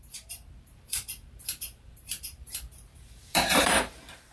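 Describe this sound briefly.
Grooming scissors snipping the hair on a small dog's paw and leg.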